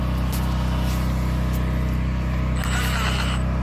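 A small engine running steadily with an even hum. About three seconds in, a power tool whirs briefly over it.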